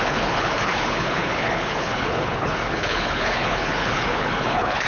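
Ice hockey game heard from the stands: a steady noise of skates on the ice and the arena, with a few faint clicks of sticks and puck and a sharper knock near the end.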